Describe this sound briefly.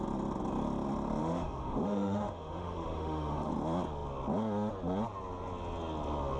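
KTM two-stroke dirt bike engine pulling along a dirt trail, its revs rising and falling in repeated swells as the throttle is opened and rolled off.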